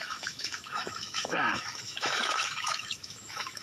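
Hands sloshing and splashing in muddy water while digging out a flooded mud-crab burrow, with scattered wet slaps and drips. About one and a half seconds in, a short vocal sound falls in pitch, and a louder splash follows about a second later.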